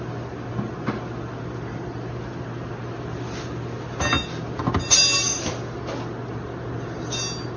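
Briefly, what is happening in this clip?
Steady low hum of a honey bee colony in the air around an exposed hive.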